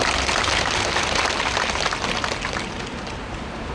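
An open-air crowd applauding, the scattered clapping dying away over about three seconds.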